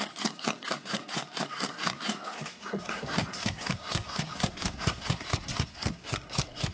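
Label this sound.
airsoft gun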